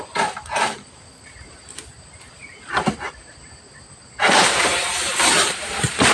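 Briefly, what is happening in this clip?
Dry oil palm fronds rustling and scraping in short bursts.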